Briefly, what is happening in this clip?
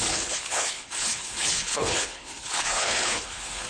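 Tissue paper and wrapping rustling and crinkling in irregular bursts as a shoe box is unpacked.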